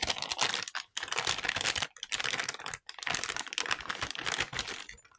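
Metallised anti-static shielding bag crinkling as hands handle it and pull it open, with short breaks about one and a half and two and a half seconds in.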